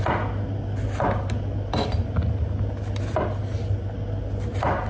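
Kitchen knife slicing through button mushrooms and knocking on a wooden cutting board: about six separate cuts at an uneven pace, each a short sharp tap.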